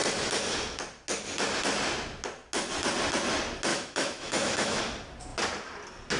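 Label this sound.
hammer and power driver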